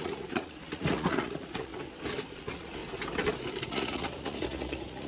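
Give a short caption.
Tractor engine running under load as it drags a rear-mounted steel scraper blade (karaha) through loose soil, with irregular clanks and rattles from the scraper frame.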